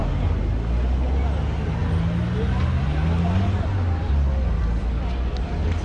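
Busy street noise: people talking all around and a motor vehicle's engine running, its low hum rising in pitch about one and a half seconds in as it pulls away.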